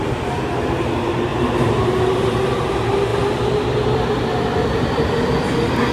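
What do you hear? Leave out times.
Tokyu 5080 series subway car heard from inside, pulling away and accelerating: a steady rumble of wheels on rail under a traction-motor whine that rises steadily in pitch.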